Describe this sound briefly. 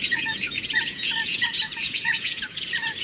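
Dense chorus of high-pitched chirping and peeping bird calls.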